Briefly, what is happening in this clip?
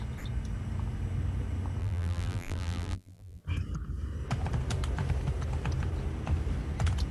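Computer keyboard typing heard through a video-call microphone.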